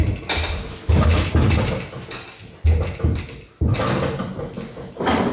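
Small stuck wooden drawer in a sewing machine cabinet being tugged and jiggled: a series of wooden knocks, thumps and scrapes.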